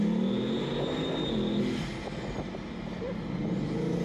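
Bugatti Veyron's quad-turbo W16 engine under hard acceleration, right behind the seats. Its pitch climbs for about two seconds with a thin high whine alongside. It then dips briefly and climbs again near the end.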